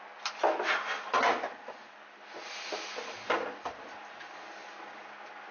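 Hands handling plastic hose and fittings: a cluster of knocks and clatters with some rubbing, a short hiss, then one more knock.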